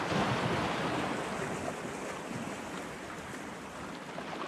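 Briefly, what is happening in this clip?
Small sea waves breaking and washing over a rocky shoreline.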